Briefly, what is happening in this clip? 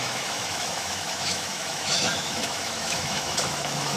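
Chicken karahi gravy sizzling in a metal karahi.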